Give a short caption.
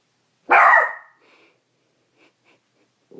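Small maltipoo dog growling low and steadily at its own reflection in a mirror.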